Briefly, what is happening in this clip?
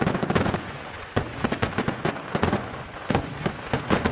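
Fireworks display at full barrage.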